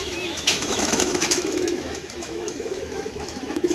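Pigeons cooing steadily, with a few wing flaps; a louder flutter of wings near the end.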